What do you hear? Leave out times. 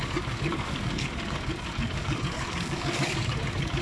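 Steady low rumble of wind buffeting the microphone and sea water washing against a small outrigger fishing boat on choppy water.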